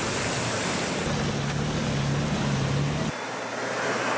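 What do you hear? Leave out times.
Nissan Patrol SUV driving through a shallow river, water spraying around it over the engine's running.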